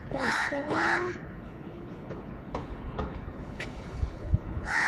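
Crows cawing: two harsh caws in quick succession near the start and another near the end, with a few faint clicks in between.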